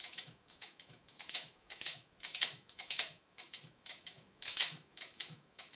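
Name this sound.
camera mount latch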